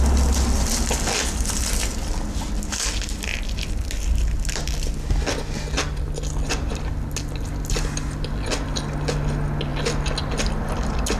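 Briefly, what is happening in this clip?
Close-miked chewing of a nori-wrapped Japanese hot dog taco: crisp seaweed crackling and crunching in irregular sharp clicks.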